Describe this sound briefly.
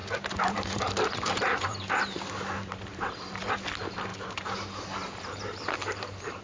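Golden retrievers walking on a concrete path: irregular light clicks and steps of paws and claws, with a dog's panting. A steady low hum runs underneath.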